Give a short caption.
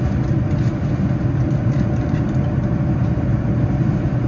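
Steady cabin noise of a Boeing 787-9 in flight, heard from a window seat beside the wing: a low rumble of its GEnx engine and the airflow, early in the descent. A few faint clicks come and go.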